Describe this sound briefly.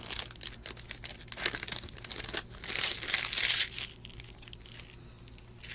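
Foil trading-card pack wrappers crinkling and tearing as packs are ripped open by hand, in repeated bursts.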